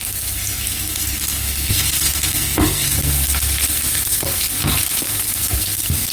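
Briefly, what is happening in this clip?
Chopped garlic sizzling in oil in a stainless steel frying pan, stirred with a wooden spoon, with scattered clicks of the spoon against the pan.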